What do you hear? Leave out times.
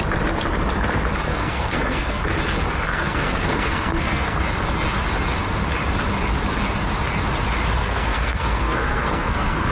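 Mountain bike riding a dirt and leaf-covered singletrack: steady wind rumble on the mounted camera with tyre noise and the small rattles and clicks of the bike over the bumpy trail.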